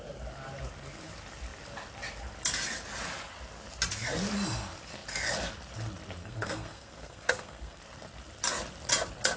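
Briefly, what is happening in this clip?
Metal spatula stirring frog and eggplant curry in a steel wok, over the sound of the curry cooking.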